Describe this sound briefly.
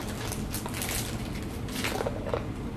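Plastic wrapping crinkling and rustling in irregular bursts as it is pulled off a set of painted wooden shape pieces.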